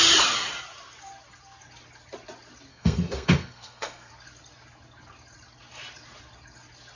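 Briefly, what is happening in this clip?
Hair dryer running steadily at full blow, with a constant motor whine under the rush of air.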